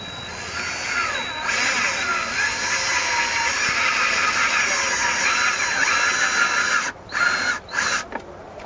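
Black & Decker cordless drill boring a hole through the wall of a plastic bucket near its base. The motor runs steadily, growing louder about one and a half seconds in, then cuts out and gives two short bursts before stopping.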